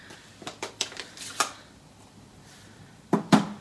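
Plastic ink pad cases handled and set down on a craft table: a few light clicks and rustles, then two sharp knocks near the end as a pad is put down.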